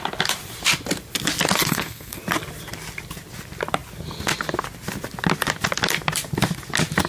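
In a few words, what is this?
plastic pouch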